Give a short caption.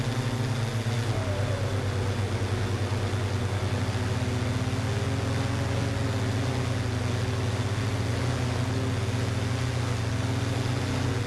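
Yuneec Typhoon G drone's motors and propellers humming steadily in flight, with small wavers in pitch now and then as it manoeuvres.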